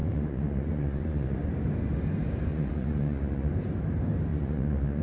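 Prague metro train coming slowly along the tunnel tracks toward the platform: a steady low rumble.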